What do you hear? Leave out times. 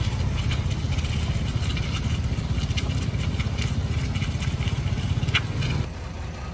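Heavy diesel earthmoving machine running with a steady low rumble and irregular metallic clanks.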